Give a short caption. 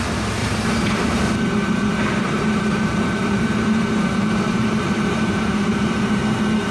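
A Barth Sirocco 200 ball-drum coffee and cacao roaster running with a steady mechanical hum carrying a few held tones.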